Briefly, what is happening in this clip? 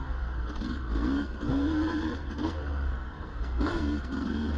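Dirt bike engine revving up and falling back over and over.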